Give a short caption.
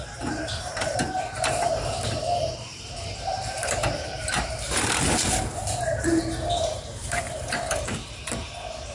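Caged spotted dove cooing in a run of short, low coos.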